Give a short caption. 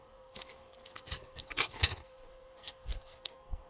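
Milling machine with a face mill cutting a cast aluminium block.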